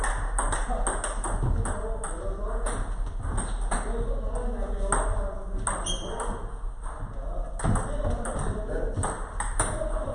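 Table tennis rally: the ball clicking off penhold bats and the table in a quick, even run of hits, two or three a second. There is a brief high squeak about five and a half seconds in.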